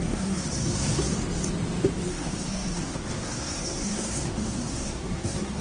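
Marker pen drawing on a whiteboard: a series of faint rubbing strokes, one after another, as short curved lines are sketched.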